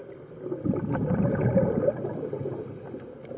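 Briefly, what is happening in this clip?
Scuba diver's regulator breathing heard underwater.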